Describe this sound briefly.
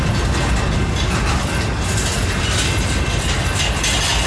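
Slow-moving freight train passing close by.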